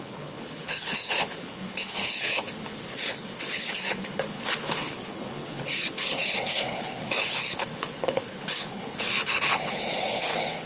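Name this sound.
marker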